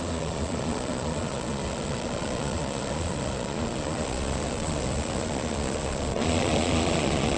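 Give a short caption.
Rapids of river water rushing steadily over a weir's spillway, a continuous wash of noise with no break in rhythm.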